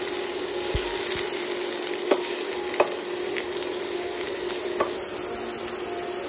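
Diced carrot, celery and red onion sizzling in oil in a nonstick frying pan as a wooden spatula stirs them: the soffritto base of a ragù being sautéed. A few sharp knocks of the spatula against the pan stand out over the steady sizzle.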